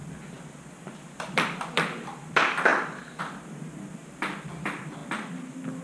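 Table tennis rally: the ball clicks sharply off bats and table, a run of quick ticks often in close pairs, starting about a second in.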